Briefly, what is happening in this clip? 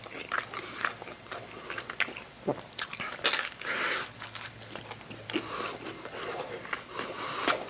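A person biting and chewing a crunchy snack close to the microphone: many irregular crunches and clicks.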